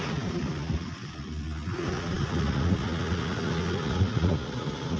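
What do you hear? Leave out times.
A moving vehicle's engine running steadily under a constant rush of road and wind noise, heard from on board.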